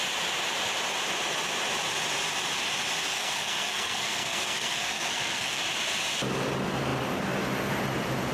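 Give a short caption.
Steady rushing hiss of jet engines idling on the taxiway, with a faint high whine on top.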